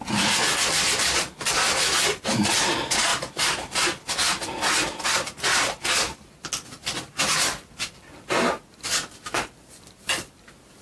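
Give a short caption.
Hand sanding inside the steel bush eye of a Land Rover Defender front radius arm held in a vise: abrasive rubbed back and forth in quick runs of scratchy strokes with short pauses, cleaning out the bore for new bushes.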